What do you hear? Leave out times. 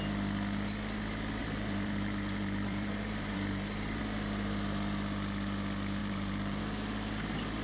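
Case 235 compact tractor's diesel engine running steadily, its pitch shifting a few times as the revs change.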